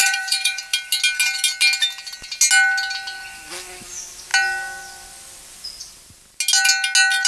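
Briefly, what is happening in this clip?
A small bell rung in four irregular bursts of rapid clapper strikes, every strike on the same high note, with short pauses between the bursts.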